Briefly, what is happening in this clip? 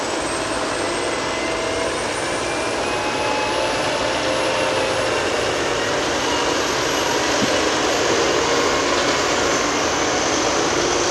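Diesel tractors from Fendt and Claas pulling dump trailers, engines running steadily under load.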